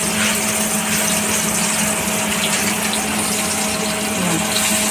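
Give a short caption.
Mandeli (golden anchovy) fish in a rice-flour coating sizzling steadily as they shallow-fry in hot oil in a pan, with light crackles, over a steady low hum.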